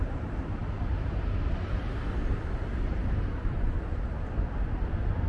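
Steady outdoor city street ambience: a low traffic rumble with wind buffeting the microphone.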